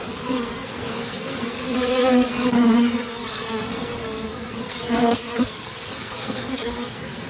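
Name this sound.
honeybees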